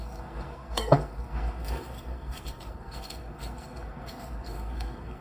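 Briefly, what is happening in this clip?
Metal spoon scraping seeds and stringy pulp out of a kabocha squash wedge, faintly.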